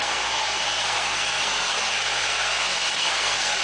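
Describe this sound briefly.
Kubota RTV 1100 utility vehicle's three-cylinder diesel running at low speed in the distance as it crawls down a steep rock slope, over a steady hiss.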